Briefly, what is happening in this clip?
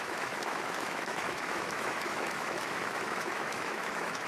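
A large audience applauding.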